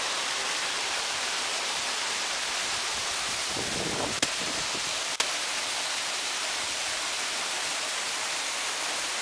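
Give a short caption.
Waterfall cascading over a rock slab into a pool, a steady, even rush of falling water.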